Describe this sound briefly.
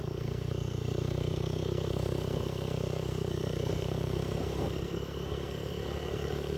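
Motorcycle engine running steadily while riding.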